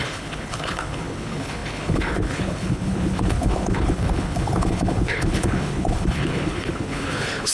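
Typing on a computer keyboard: a run of irregular key clicks starting about one and a half seconds in, over a faint steady hum.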